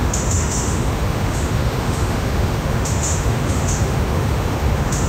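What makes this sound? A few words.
bird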